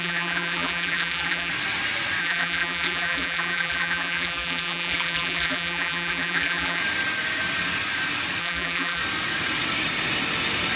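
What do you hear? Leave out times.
Handheld angle grinder running steadily with its disc against the steel frame, grinding metal along the frame edge where the wire mesh lies.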